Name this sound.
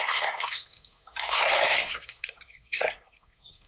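water splashing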